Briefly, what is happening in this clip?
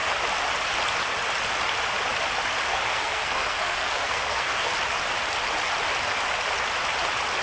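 Shallow creek water running over rocks, a steady, even babble with no change.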